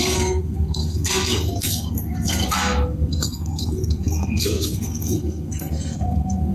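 Short, soft wet squishes as garlic paste is pressed from the fingers onto raw chicken pieces in a glass bowl, four or five times, with one sharp click about two seconds in, over a faint low hum.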